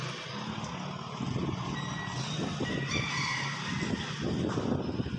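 Small motorcycle engine carrying two riders, running close by and then pulling away under throttle, louder from about a second in.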